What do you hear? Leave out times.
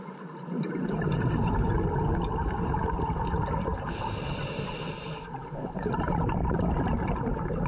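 Scuba regulator breathing heard underwater: a high hiss on each inhale through the regulator.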